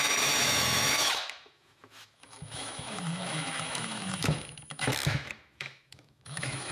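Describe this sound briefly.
Cordless drill spinning a self-centering bit to pre-drill screw holes for Blum undermount drawer-slide front clips.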